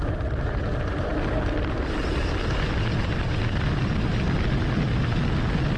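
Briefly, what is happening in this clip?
Wind rushing over the microphone of a camera on a moving mountain bike, mixed with tyre noise on a concrete and dirt forest road.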